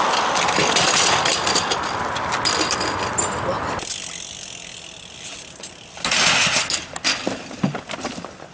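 A steady outdoor rush that cuts off abruptly about four seconds in, then a BMX bike and rider crashing down a flight of concrete steps: a loud burst of clattering impacts a little after six seconds, followed by a few more knocks over the next two seconds.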